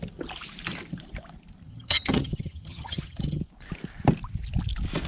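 A hooked redfish splashing at the water's surface beside a kayak as it is scooped into a landing net. A few sharper splashes stand out about two seconds in and again just after four seconds.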